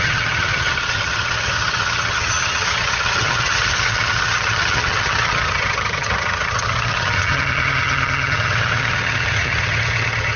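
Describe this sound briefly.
Land Rover Discovery's 200Tdi turbodiesel engine running at low revs as the vehicle crawls along a narrow track, rising and falling in level.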